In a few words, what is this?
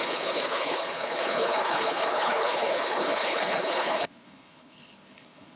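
forge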